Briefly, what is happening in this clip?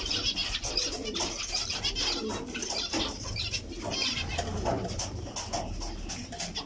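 A flock of zebra finches calling constantly while they feed, a busy chatter of many short chirps overlapping one another.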